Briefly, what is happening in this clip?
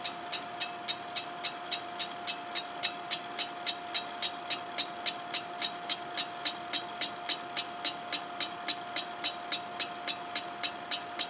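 Single-insert fly cutter on a horizontal boring mill facing a cast-iron table.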